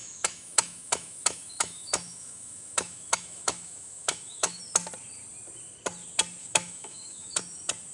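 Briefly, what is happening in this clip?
Bamboo being chopped with a hand tool.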